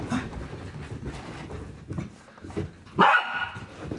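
Miniature dachshund puppies playing, one of them giving a single sharp bark about three seconds in.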